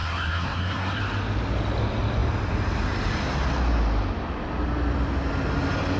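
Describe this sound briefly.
An emergency siren finishes a rising wail.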